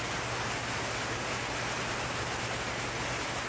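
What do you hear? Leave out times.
Floodwater rushing and churning in a steady wash across the concrete floor of a parking garage, with a low steady hum underneath.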